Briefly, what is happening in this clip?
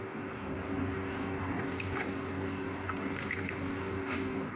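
Water dripping and splashing back into a stainless-steel water bath tank as a perforated test-tube rack is lifted out, with a scatter of small drops and light metallic clinks.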